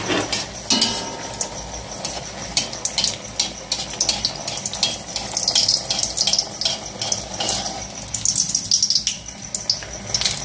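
Suji (semolina) pitha batter deep-frying in hot oil in a kadai: steady sizzling dotted with frequent small crackles and pops.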